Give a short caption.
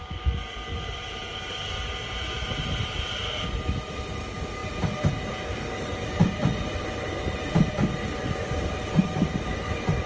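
NS Sprinter New Generation (CAF Civity) electric multiple unit passing close by, with a steady electric whine of several held tones from its traction equipment.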